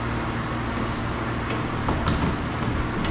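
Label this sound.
machine hum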